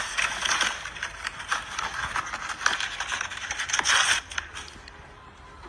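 Crumpled paper rustling and crackling as a small owl tears and shreds it with its beak, in a rapid run of crinkles that dies down near the end.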